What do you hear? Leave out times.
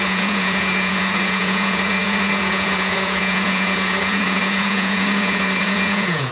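Oster countertop blender running on its liquefy setting, blending cooked pumpkin, papaya and milk: a loud, steady motor hum with liquid churning.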